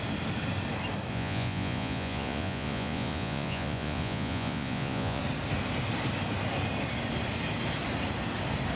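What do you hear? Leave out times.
Double-stack intermodal freight train's container well cars rolling past steadily: a continuous rumble and clatter of steel wheels on rail.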